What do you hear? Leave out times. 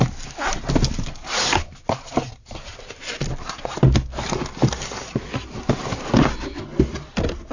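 A cardboard card case being torn open by hand: repeated irregular ripping of tape and cardboard with crinkling, and a few dull knocks as the boxes inside are handled and set down.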